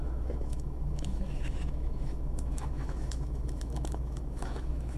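Packaging being handled and tugged at while trying to pull a gold kunai out of its box: scattered small clicks and a few brief scrapes, over a steady low hum.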